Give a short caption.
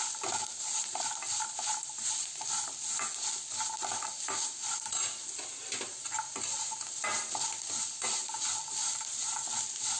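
Large metal spoon scraping and stirring peanuts, green chillies and curry leaves around a metal kadai, over a steady sizzle of frying oil.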